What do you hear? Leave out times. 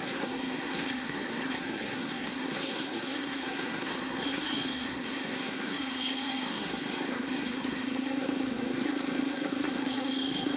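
A steady low engine hum runs throughout.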